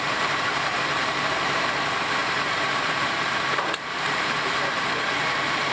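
A large vehicle's engine idling steadily, with a constant high whine over the running. The level dips briefly about four seconds in.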